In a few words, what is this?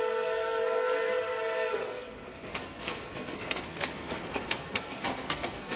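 steam whistle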